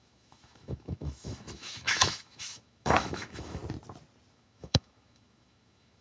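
Pages of a hardcover picture book being turned and handled, with paper rustling for about three seconds, then a single sharp click about five seconds in.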